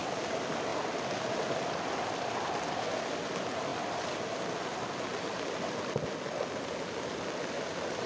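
Steady rush of fast-flowing floodwater with rain falling, a constant watery roar with a couple of small knocks about six seconds in.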